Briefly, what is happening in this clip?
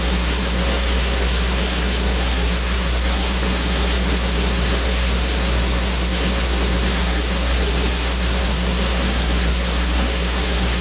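Steady electrical mains hum, several fixed low tones that never change, under a constant hiss.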